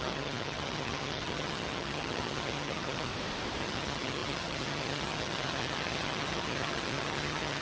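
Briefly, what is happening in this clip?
Niagara River rapids rushing, a steady, unbroken rush of white water.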